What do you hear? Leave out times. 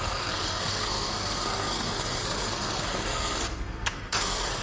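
Hot water running from a Wega espresso machine's hot-water outlet into a cup of espresso.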